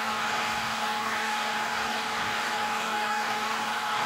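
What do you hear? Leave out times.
Steady machine hum with a few constant tones over a hiss, unchanging throughout.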